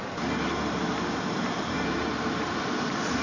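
A car running, a steady engine and road hum that sets in suddenly about half a second in.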